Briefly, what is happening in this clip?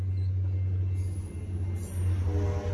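Altamont Corridor Express push-pull commuter train passing through a grade crossing. The bi-level passenger cars roll past with a steady low rumble.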